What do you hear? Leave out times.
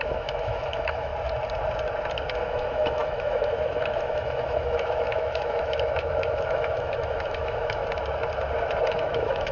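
Underwater ambience picked up by a GoPro: a steady low rumble and a constant mid-pitched drone, with scattered sharp clicks throughout.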